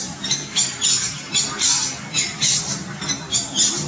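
A bird calling in short, high, rapidly repeated squawks, about three a second, evenly spaced.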